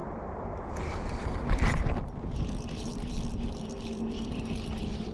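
Spinning reel being cranked over a steady rumble of wind on the microphone, with a loud thump about two seconds in, then fast steady reeling with a faint hum under it, as a fish is struck and the line wound in.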